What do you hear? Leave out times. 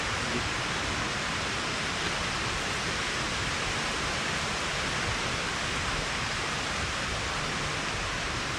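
Steady rush of running water from a woodland stream, an even hiss that holds at one level throughout.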